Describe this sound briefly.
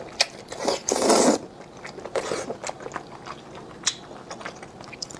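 Close-miked chewing of thick, chewy starch noodles (fen haozi) in chili oil: a constant run of wet mouth clicks and smacks, with a few longer, louder slurps.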